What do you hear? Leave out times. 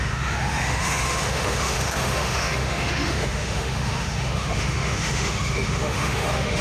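Electric RC off-road buggies racing on a dirt track: faint rising and falling motor whines over a steady low rumble.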